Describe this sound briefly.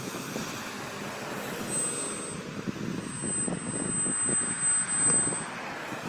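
Roadside traffic.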